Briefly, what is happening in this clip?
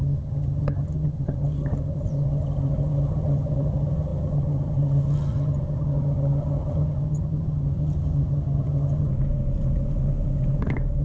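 Jeep Renegade 4x4 driving on a dirt road.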